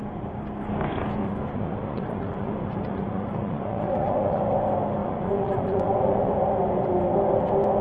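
Ambient drone score: a noisy rumble under a steady low hum, with sustained tones swelling in about halfway. Near the end the rumble cuts off suddenly, leaving wavering held tones.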